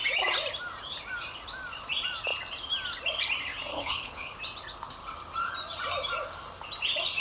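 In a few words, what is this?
birds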